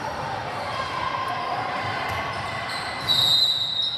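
Basketball game sounds: a ball bouncing on the court under crowd voices, then one sharp referee's whistle blast about three seconds in, about a second long and the loudest sound.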